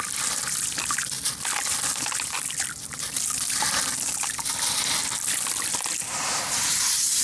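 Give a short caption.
A sand-and-cement (concrete) block being squeezed and crumbled by hand into a basin of water: gritty crunching mixed with sloshing and trickling water. It comes in irregular stretches.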